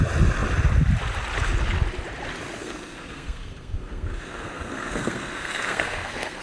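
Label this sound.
wind and waves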